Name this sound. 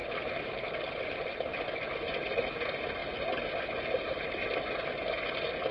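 machine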